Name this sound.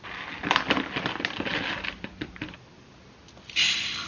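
water tap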